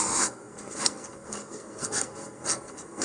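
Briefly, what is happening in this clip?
150-grit sandpaper rubbed lightly in short strokes over a model rocket's paper body tube, roughening the fin areas so the glue holds better. About six strokes.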